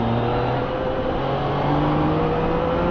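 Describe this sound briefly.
Yamaha XSR900's inline three-cylinder engine pulling the bike along, its note climbing with the revs and stepping down at gear changes several times, over a steady rush of wind and road noise.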